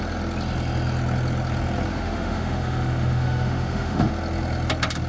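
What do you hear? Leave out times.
Farm tractor engine running at a steady idle.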